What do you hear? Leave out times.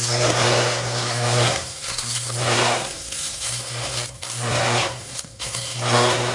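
TIG Brush electrolytic cleaning wand working on an exhaust pipe.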